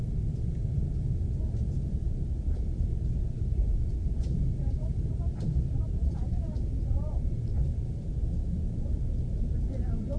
Chuncheon Lake Ice Formation, Gangwon-do, South Korea - Chuncheon Lake Ice Formation
Chuncheon Lake Ice Formation. When the temperature suddenly fell in late January the Chuncheon Lake froze over entirely. The ice rapidly became thick enough for people to walk onto and start skating or ice fishing. Over the first few days the ice was forming rapidly and some incredible acoustic phenomena from the heaving and splitting of ice sheets could be heard echoing around the lake basin area.